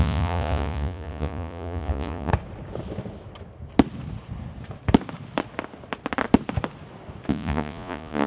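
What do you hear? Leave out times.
Daytime aerial fireworks: shells bursting overhead in a long series of sharp bangs with a rolling low rumble between them.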